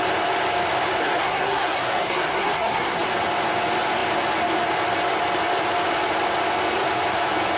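Metal lathe running steadily while a turning tool cuts the face of a spinning cylinder head, machining its register step and peeling off chips.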